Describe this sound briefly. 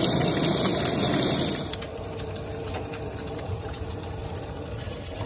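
Bacon sizzling and spitting in a cast iron skillet.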